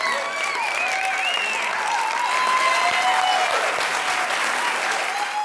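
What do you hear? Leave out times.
An audience applauding, with voices calling out over the clapping.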